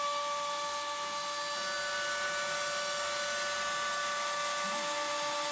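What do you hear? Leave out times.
A Dremel rotary tool on a homemade CNC router whines steadily as its bit cuts circles into the sheet, with a hiss from the cutting.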